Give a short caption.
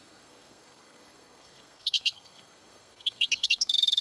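A wild European goldfinch sings in bursts of rapid, high twittering.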